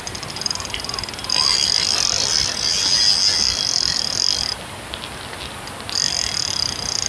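Spinning reel ticking rapidly and evenly as line works against a large hooked catfish on a bent rod. The ticking grows stronger about one and a half seconds in, stops for about a second past the middle, then resumes.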